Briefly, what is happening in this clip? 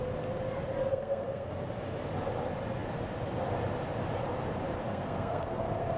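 Interior of a moving Taipei Metro C381 subway train with software-modified traction inverters, running in the tunnel: a steady rumble of wheels and tunnel noise.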